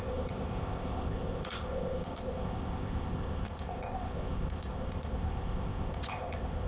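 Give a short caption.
Computer mouse and keyboard clicks, scattered and irregular, often in quick pairs, over a faint steady hum and a thin high whine.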